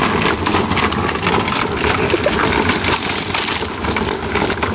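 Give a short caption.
Homemade cardboard-and-paper float rattling and rumbling as a bicycle tows it over a concrete sidewalk, a steady dense clatter of small knocks.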